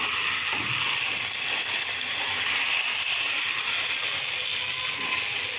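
Butter and a tandoori-marinated chicken leg sizzling in a frying pan: a steady frying hiss.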